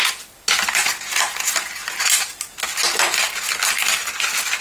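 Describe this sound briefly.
Packaging being handled during unboxing: plastic wrapping and bags crinkling and rustling in bursts, with small clicks and knocks as parts are taken out and set down.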